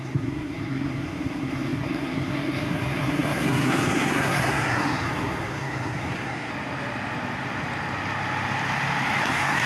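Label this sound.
bicycles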